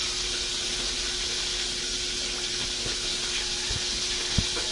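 Pot of soy-sauce water with onion, garlic and chili heating on the stove toward the boil, hissing steadily, with a faint hum and a few faint ticks.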